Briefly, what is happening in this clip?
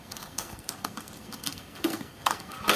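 Hand scissors cutting thin cardboard in faint, irregular snips.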